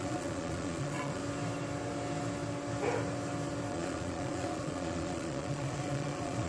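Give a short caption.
A steady machine hum with a constant low tone, the sound of a running fan or appliance in the room.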